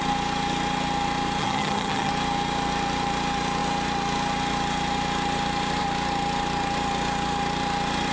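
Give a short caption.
PermaGreen stand-on spreader-sprayer's small engine running at a steady speed as it drives across the lawn, with a steady high whine over the engine note.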